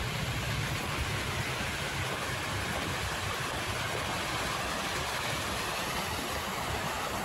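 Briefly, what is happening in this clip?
Steady rush of a flowing stream.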